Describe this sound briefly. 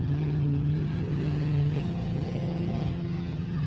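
Off-road race car engines revving, their pitch rising and falling as the cars run on the dirt track.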